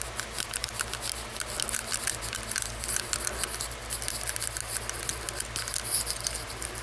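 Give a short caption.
Rapid, irregular wet clicking of a metal tongue ring against the teeth, made right at a microphone held to the mouth behind a face mask.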